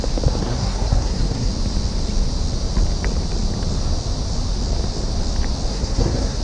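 A steady, faint chorus of insects, over a low rumble of wind and handling noise as a baitcasting reel is cranked, with a few faint ticks.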